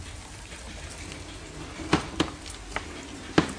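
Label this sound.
rodent cage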